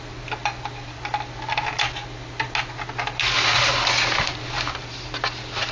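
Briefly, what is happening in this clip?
Light, irregular clicks and taps of plastic model-kit parts and a glue applicator bottle being handled on a newspaper-covered bench.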